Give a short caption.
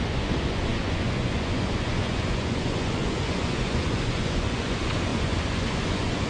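Steady rushing of a mountain stream running high with water, an even, unbroken wash of noise.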